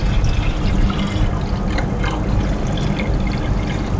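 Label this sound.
pouring water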